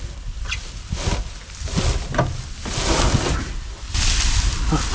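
Footsteps and rustling through tall dry grass, with several short knocks and clicks as the door of an old pickup truck is handled and opened, over a low wind rumble on the microphone.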